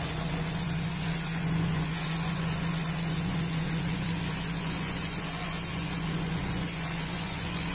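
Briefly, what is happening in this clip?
High-pressure water jet from a wash hose blasting against a haul truck's tyre and undercarriage, a steady hiss and splash, over a steadily running engine.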